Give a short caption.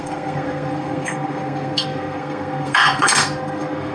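Fork and plate clinking: a couple of light taps.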